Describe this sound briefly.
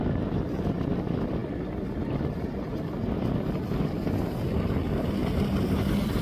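Jet ski engine running under way over the water, with rushing wind and water noise.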